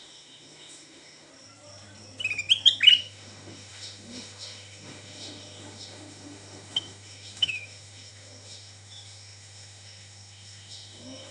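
Ruby-throated bulbul (kutilang emas) calling: a quick run of sweeping chirps about two and a half seconds in, then a couple of short single chirps later. A steady low hum lies underneath.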